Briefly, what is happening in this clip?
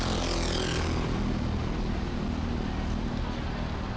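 City street traffic: a steady low engine rumble.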